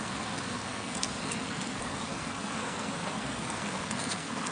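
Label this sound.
river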